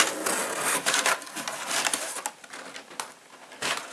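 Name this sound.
packing paper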